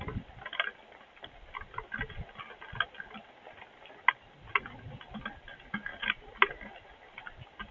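Heavy rain, with raindrops ticking irregularly against the feeder camera and its tray over a faint hiss, cutting off suddenly near the end.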